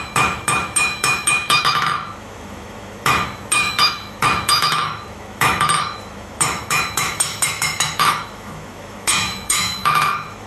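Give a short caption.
Hand hammer striking a hot steel bar on an anvil, drawing out a tapered point.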